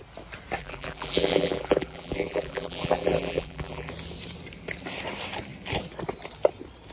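A Rottweiler chewing and tearing at a raw bone-in steak: irregular wet bites, scrapes and crunches in short bursts.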